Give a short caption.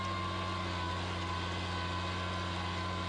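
Oliver 77 tractor's six-cylinder engine running steadily under load as it pulls a multi-bottom plow through the soil, with an even low drone and a steady whine above it.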